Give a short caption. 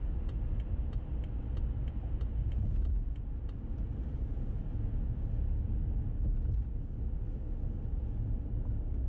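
Steady road noise inside a moving car: a continuous low rumble of tyres and engine at cruising speed.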